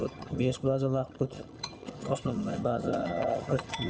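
Cutlery clinking against dishes at a table, a few short sharp clinks, under a man's speech.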